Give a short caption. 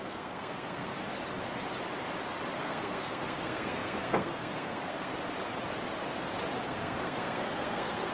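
Steady rushing hiss of water running from a hose into an empty concrete pool, with three brief sharp clicks spread through it.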